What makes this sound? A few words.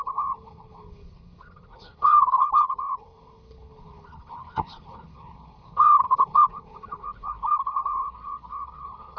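zebra dove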